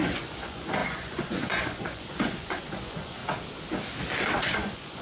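Mostly near silence, broken by a few faint, irregular clicks and taps as a USB plug and its cable are fitted blind into a port at the back of a TV; the sharpest click comes just after the start, with more about a second and a half later and a small cluster near the end.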